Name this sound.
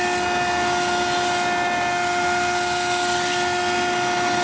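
vacuum cleaner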